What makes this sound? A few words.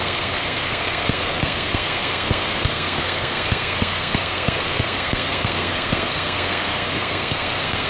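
stylus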